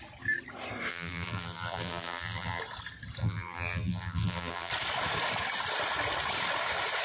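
Pond water splashing and sloshing unevenly around a bullock as a man washes it, scooping and splashing water over its head and neck.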